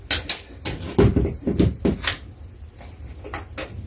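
Light taps and clicks of a steel tape measure's blade and a hand against a wall as the tape is held in place, with one duller thump about a second in and a few fainter clicks near the end.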